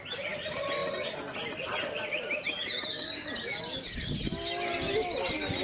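Caged songbirds singing over one another in a dense run of chirps, trills and whistled glides, among them a green leafbird (cucak ijo). People are talking in the background.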